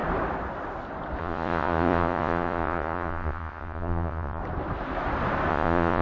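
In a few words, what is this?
ocean waves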